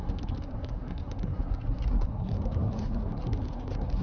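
Steady road noise inside a car's cabin while driving on a wet freeway: a low rumble of tyres and engine, with many faint ticks scattered through it.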